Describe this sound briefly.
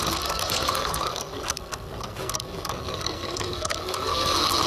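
Toy remote-control car's electric motor and gears whining as it drives over concrete, with scattered clicks. The whine swells and fades as the car speeds up and slows, and drops away briefly a few times.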